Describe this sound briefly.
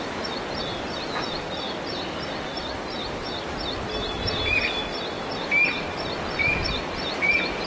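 Outdoor ambience with wild birds calling.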